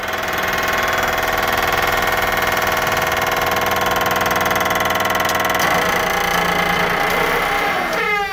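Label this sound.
vehicle engine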